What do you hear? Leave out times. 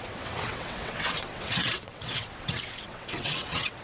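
Steel trowel scraping and pressing wet mortar into the joints of hollow clay bricks, a long run of short, quick scrapes.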